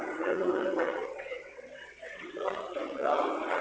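Indistinct talking in the background, with a short lull about two seconds in.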